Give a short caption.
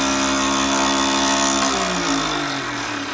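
Electric motor of a combination woodworking machine running with the horizontal boring attachment's drill chuck spinning.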